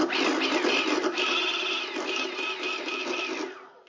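Crazy Cart's brushless electric drive motor spinning under the foot-pedal throttle and running with a steady whine, then winding down near the end. It runs smoothly with its three hall effect sensors just replaced.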